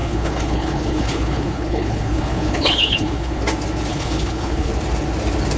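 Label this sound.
budgie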